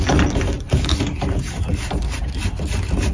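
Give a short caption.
Handling noise with scattered clicks and taps as a washing-machine hose and its plastic coupling nut are worked onto a brass flush valve, under a low rumble.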